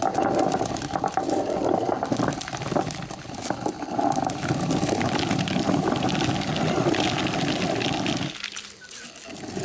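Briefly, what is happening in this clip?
Scattered knocks and clicks.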